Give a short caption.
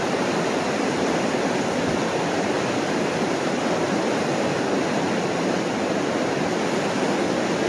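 Mississippi River rapids rushing steadily over a rocky ledge: a continuous, even roar of white water that does not rise or fall.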